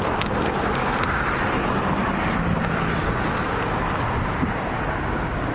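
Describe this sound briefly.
Road traffic: cars passing through an intersection with idling engines humming low.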